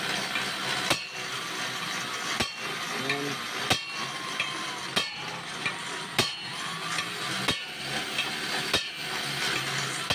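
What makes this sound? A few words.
hammer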